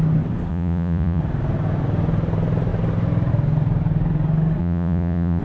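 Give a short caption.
Street traffic.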